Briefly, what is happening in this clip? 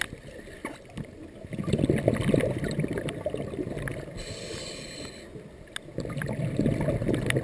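Scuba regulator breathing underwater.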